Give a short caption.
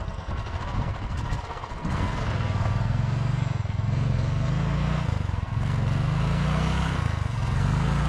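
Royal Enfield Classic 350's single-cylinder engine revved up and down again and again.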